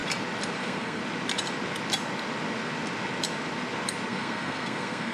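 A few small, sharp metal clicks as a screw is handled and fitted by hand into an engine bracket, over a steady rushing background noise.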